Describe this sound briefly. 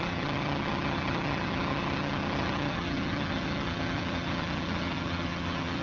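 Gasoline engine running steadily, driving a Windtura 750 generator through a pulley while it charges a 24-volt battery bank. The pitch shifts in several small steps as the speed is raised, taking the generator from about 570 to 680 rpm and the charging current from about 24 to 31 amps.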